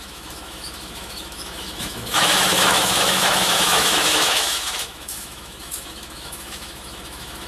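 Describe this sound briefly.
Eberl SH 20 stationary chopper running with a steady low hum, with several loud rushing bursts.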